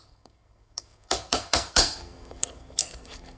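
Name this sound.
drill and chisel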